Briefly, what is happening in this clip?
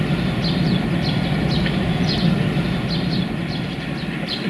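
Small birds chirping over and over.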